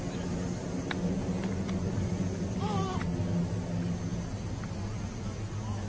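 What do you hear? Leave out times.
A steady low droning hum.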